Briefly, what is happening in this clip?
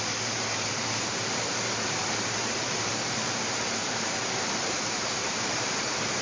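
Steady, loud hiss and low hum of a textile mill hall with its machines running and overhead high-pressure humidifier nozzles spraying fog.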